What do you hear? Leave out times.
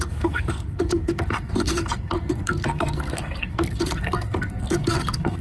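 Liquid fertilizer of fermented rice-starch water and mustard oil cake being stirred in a plastic bucket with a stick.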